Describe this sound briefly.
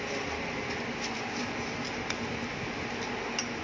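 Light clicks and clinks of a metal spoon and tongs against jars and a plastic cutting board while a waffle is spread with filling.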